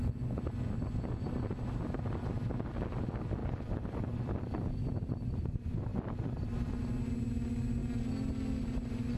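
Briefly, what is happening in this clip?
Hexacopter's electric motors and propellers, heard from its own onboard camera, buzzing steadily with prop-wash wind on the microphone.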